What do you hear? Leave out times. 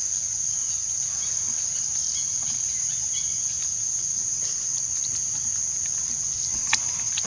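A steady, high-pitched drone of insects, with a low hum underneath.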